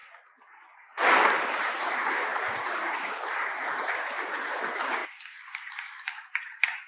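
Audience applauding. The applause starts suddenly about a second in and stays full for about four seconds, then thins abruptly to scattered single claps.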